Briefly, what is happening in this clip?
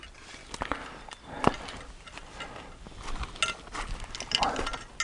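Irregular clicks, knocks and rustling from moving about and handling camera gear.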